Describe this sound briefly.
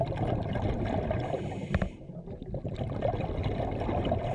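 Scuba diver's regulator breathing underwater.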